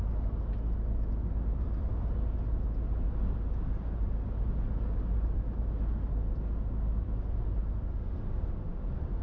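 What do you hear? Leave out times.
Scania R450 articulated lorry under way, its 13-litre straight-six diesel giving a steady low drone under continuous road noise.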